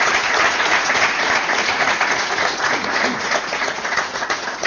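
Audience applauding, many hands clapping together, the applause gradually thinning out and dying down toward the end.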